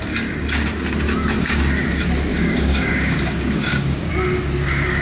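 Labrador puppy licking and nosing an empty plastic bowl on gravel, with scattered small clicks and scrapes, while birds call in the background.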